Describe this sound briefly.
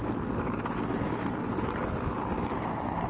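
Wind buffeting the microphone over a steady engine drone.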